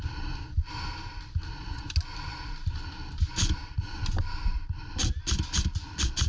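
Airsoft guns firing: scattered sharp snaps, then a quick run of them, roughly five or six a second, from about five seconds in. Under them is the low rumble and thumping of the player moving with a body-worn camera.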